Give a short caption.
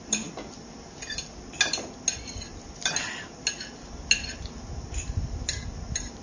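Fork clinking and scraping against a plate in short, irregular clicks as noodles are stirred and lifted.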